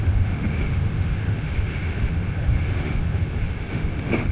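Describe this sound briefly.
Wind from a paraglider's airspeed buffeting the microphone: a steady low rumble with a faint hiss above it.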